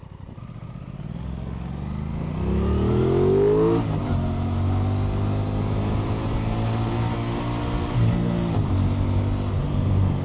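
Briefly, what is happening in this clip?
Aprilia RS 660's 659 cc parallel-twin engine through its stock exhaust, heard onboard while riding.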